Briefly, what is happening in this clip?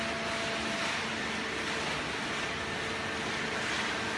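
Horizontal hydraulic cardboard baler running, a steady machine hum with held tones.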